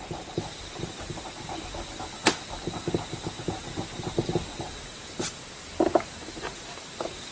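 A dark drawing stick scratching and rubbing across sketchbook paper in short, irregular strokes, with a sharp click about two and a half seconds in and another about five and a half seconds in.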